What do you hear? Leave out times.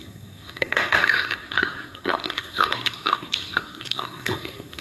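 Crunchy biting and chewing of dry slate pieces (slate pencils, bars and triangles), with sharp cracking bites.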